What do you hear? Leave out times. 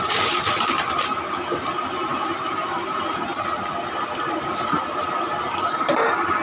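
Pieces of pre-boiled chicken deep-frying in a wok of hot oil, sizzling and crackling steadily.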